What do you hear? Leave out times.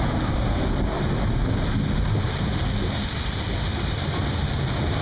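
Churning rapids water rushing and splashing around a round river raft: a steady wash of noise with a deep rumble underneath.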